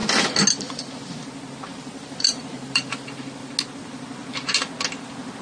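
Water-pump pliers and an adjustable wrench handling and gripping a brass quick-connect fitting on a pressure-washer hose: light rustling at first, then about five sharp metal clicks.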